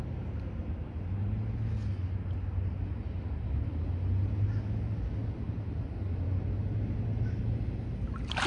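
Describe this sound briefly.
Steady low hum throughout.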